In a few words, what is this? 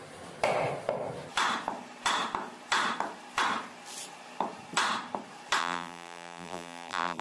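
wooden mallet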